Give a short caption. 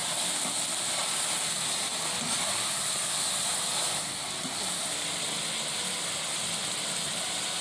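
Meat and onions frying in hot fat in a kazan.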